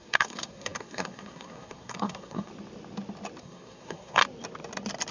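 Plastic shroud and engine cover of a Briggs & Stratton lawnmower engine being worked loose with gloved hands and a screwdriver: irregular plastic clicks, knocks and rattles, the cover held up by a hidden plastic clip. A faint steady hum lies underneath.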